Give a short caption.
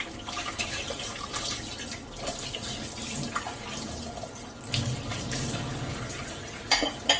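Kitchen tap running into a sink while a cup and dishes are washed by hand, with the water rushing steadily. Sharp clinks of crockery sound now and then.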